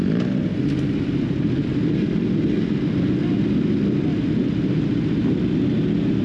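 Sport motorcycle engine running steadily, with no big revs.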